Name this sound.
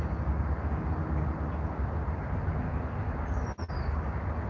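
outdoor ambience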